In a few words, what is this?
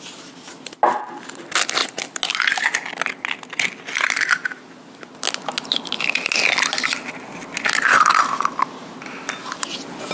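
whisking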